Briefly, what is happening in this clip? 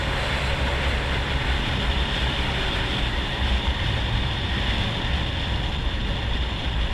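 Single-cylinder 150 cc scooter engine running at cruising speed under heavy wind rush on the microphone.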